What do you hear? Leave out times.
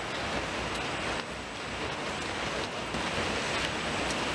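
Shrink-wrap packaging line with a flighted infeed conveyor running: a steady, even rush of machine noise with a few faint ticks.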